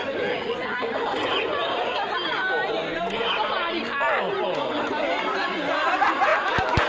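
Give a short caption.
Chatter of several people talking at once, overlapping voices at a steady level.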